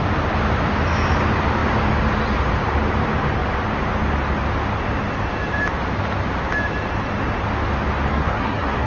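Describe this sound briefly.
Steady outdoor background noise, a constant low rumble and hiss.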